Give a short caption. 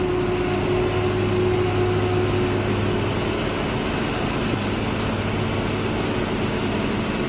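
Heavy diesel farm machinery working a maize silage harvest.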